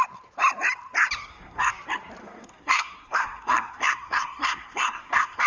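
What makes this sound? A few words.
dog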